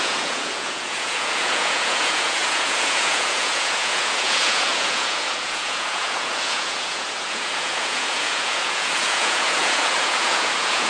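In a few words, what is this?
waves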